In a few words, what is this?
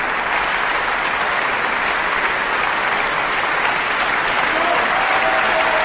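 audience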